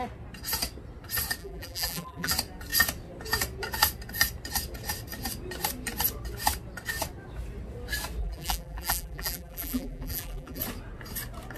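A blade scraping the rind off a sugar cane stalk in quick repeated downward strokes, about three a second, each a short dry rasp.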